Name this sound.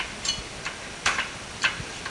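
glassware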